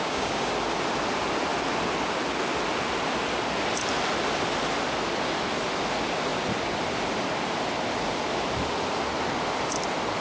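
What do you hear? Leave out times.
Ocean surf washing onto the shore, a steady rushing with no single wave crash standing out.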